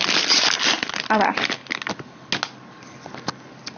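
Foil blind-bag packet crinkling and tearing as it is opened for about the first two seconds, then a few small clicks with the rest quiet.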